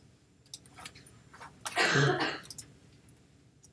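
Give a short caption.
Scattered, irregular clicks of a computer keyboard and mouse as angle values are typed in and buttons are clicked.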